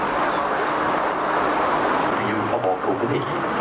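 Steady rushing noise of an open canal tour boat underway, with faint voices of passengers in the background about two and a half seconds in.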